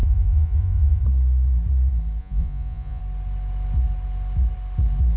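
Vibe Slick 12-inch subwoofer in a sealed MDF box playing loud, very deep sustained bass notes that shift pitch and turn into short stabs about four seconds in. A rattle comes from the amplifier chassis as it plays.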